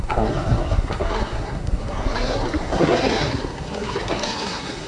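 Wind buffeting the microphone with water sloshing at the bank while a hooked fish is played on the rod; the wind rumble drops away about two thirds of the way in.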